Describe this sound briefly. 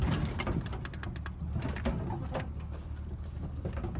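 Chevy pickup truck engine running with a steady low rumble. Sharp knocks and rattles sound close by, from inside the truck's bed.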